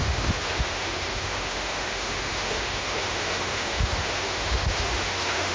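Heavy rain falling steadily, with a few short low thumps.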